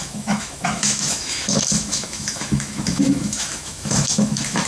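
Scissors cutting packing tape on a cardboard box: an irregular run of soft snips, clicks and scrapes.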